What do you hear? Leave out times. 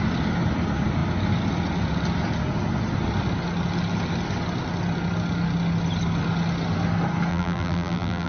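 Wirtgen W 120 CF compact cold milling machine at work: its diesel engine running under load while the cutting drum grinds up the asphalt surface and the conveyor carries the millings up into a dump truck. A loud, steady mechanical din with a constant low hum.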